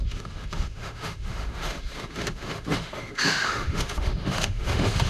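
Filleting knife scraping and sawing along the skin of a nannygai fillet in quick repeated strokes as the skin is worked off. A harsh bird call comes in about three and a half seconds in.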